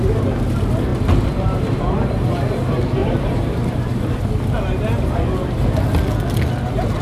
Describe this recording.
I recorded this standing sbout half way along Strutton Ground.